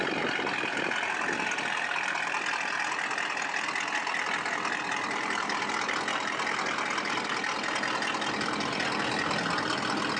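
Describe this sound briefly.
Drag pickup truck's engine idling steadily.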